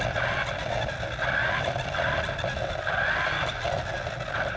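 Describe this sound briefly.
Remote-control car's motor and drivetrain whining as it drives, the pitch rising and falling repeatedly with changes of speed, over a steady rumble of its tyres on asphalt, heard from a camera mounted on the car itself.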